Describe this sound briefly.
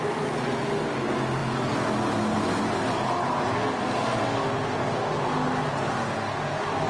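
Several USRA B-Modified dirt-track race cars' V8 engines running hard at racing speed, loud and steady.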